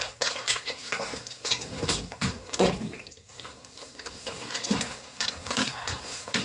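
Household handling noise: irregular knocks, clatter and footsteps of people moving about a room, as a backpack is carried and set down on a chair. One louder thump about two and a half seconds in.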